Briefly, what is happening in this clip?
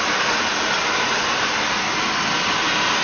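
Handheld gas torch burning with a steady rushing hiss as its flame heats a copper pipe joint for sweat soldering.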